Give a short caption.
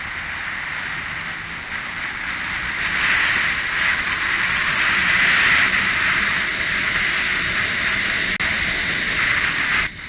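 Onboard sound of a Kawasaki Ninja ridden at speed on a race track: a heavy rush of wind over the camera microphone with the engine running underneath.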